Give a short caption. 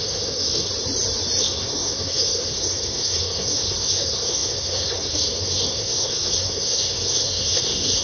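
Evening insect chorus.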